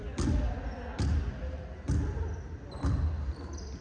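Basketballs bouncing on a hardwood court, about one sharp bounce a second, each echoing through the large hall.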